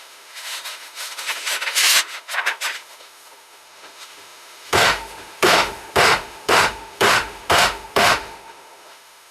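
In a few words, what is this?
knocking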